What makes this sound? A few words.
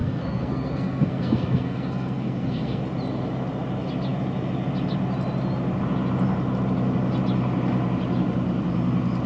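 engine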